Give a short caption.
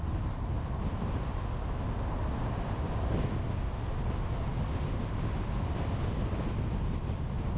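Steady, deep rumble of a moving car's tyre and road noise, mixed with wind buffeting the microphone.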